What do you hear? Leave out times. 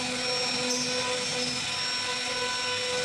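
CNC router spindle running as it carves a wooden relief panel: a loud, steady high whine made of several held tones over a hiss, with no pauses.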